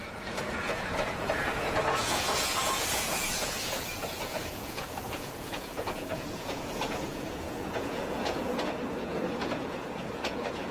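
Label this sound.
freight train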